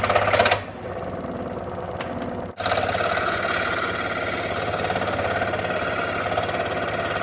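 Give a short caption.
Ryobi 16-inch variable-speed scroll saw running, its reciprocating blade cutting thin sheet stock into batarang shapes: a steady, loud buzz with a constant low hum.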